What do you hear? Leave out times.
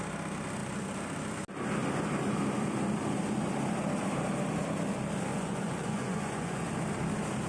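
Small petrol engine running steadily while it belt-drives a grinding mill that is milling a mix of rice husk and corn cobs into bran.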